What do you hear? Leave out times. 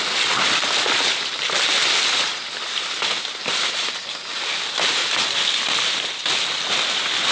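Chit (broom grass) stalks and leaves rustling and crackling as they are handled and cut in a dense thicket, with frequent sharp snaps of stems.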